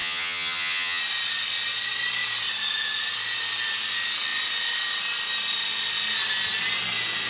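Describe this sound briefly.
Small indoor RC helicopter's electric motor and rotor running continuously with a high-pitched whine whose pitch wavers slightly as it flies.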